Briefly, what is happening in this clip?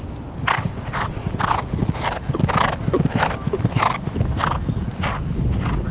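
A horse galloping on turf after jumping a brush fence.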